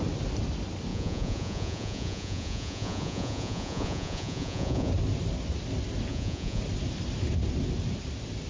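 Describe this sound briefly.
Thunderstorm: rain falls with a steady hiss.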